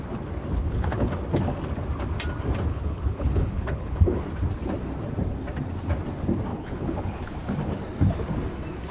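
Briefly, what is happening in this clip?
A sailboat under sail in rough water.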